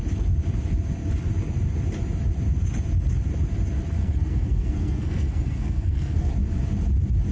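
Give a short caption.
Jet airliner cabin noise heard from a window seat as the plane rolls along the runway: a loud, steady low rumble of engines and wheels, with a faint steady hum above it.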